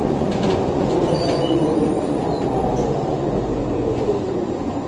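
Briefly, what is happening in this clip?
Inside a NovaBus LFS hybrid bus with an Allison EP40 hybrid drive and Cummins ISL9 diesel.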